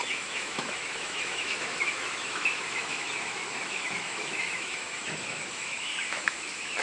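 A large flock of young broiler chicks peeping all at once, a dense steady mass of short high calls, with a few sharp clicks in between.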